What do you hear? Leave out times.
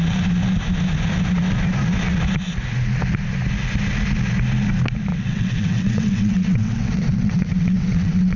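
Engine of a 2005 Regal Commodore 2665 express cruiser running at speed under way, with wind and water rushing past.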